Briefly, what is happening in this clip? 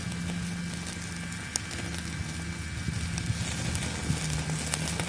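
Wood fire crackling with scattered sharp pops, and beef steaks sizzling on a wire grill, over a steady low hum from the battery-powered mini wood stove's blower fan.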